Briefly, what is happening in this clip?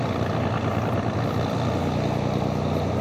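Cessna T303 Crusader's twin turbocharged six-cylinder piston engines running at taxi power, propellers turning, growing slowly louder as the aircraft taxis closer.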